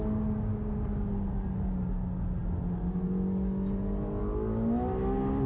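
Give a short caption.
Car engine heard from inside the cabin, running at a steady pitch while cruising.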